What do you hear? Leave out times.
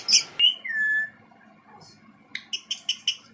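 Indian ringneck parakeet calling: a drawn-out call that rises and falls, a quick run of sharp clicks and chirps, a short level whistle.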